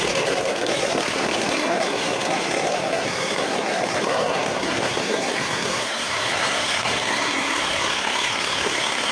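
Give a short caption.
Vintage tractor engines running steadily while pulling ploughs.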